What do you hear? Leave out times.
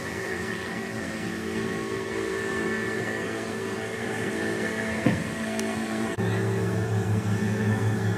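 Steady low machinery hum from the ship, with several held tones.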